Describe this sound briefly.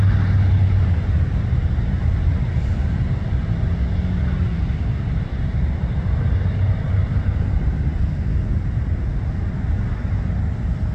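Boeing 787-9 jet engines at takeoff power: a loud, deep rumble that slowly fades as the airliner rolls away down the runway.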